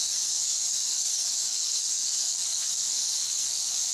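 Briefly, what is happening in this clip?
Rain Jet 415C all-brass pendulum spray sprinkler running: a steady high hiss of water jetting from its wobbling pop-up nozzle.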